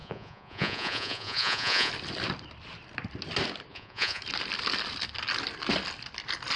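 Plastic packaging crinkling and rustling as it is handled, starting about half a second in, with scattered knocks and a sharp click about three and a half seconds in.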